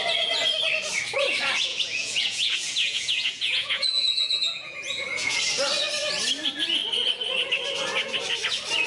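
Cucak hijau (greater green leafbird) singing a fast, unbroken stream of high chirps and trills, pausing briefly about four seconds in. Other birds and voices sound faintly beneath it.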